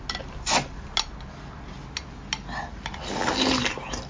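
Soft green slush ice being bitten and slurped off a spoon: a few short crunches in the first second and a half, then a longer rasping slurp about three seconds in.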